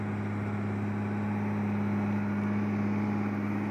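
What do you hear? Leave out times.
New Holland T8030 tractor's diesel engine running steadily under load while pulling a plough, a loud, even low drone.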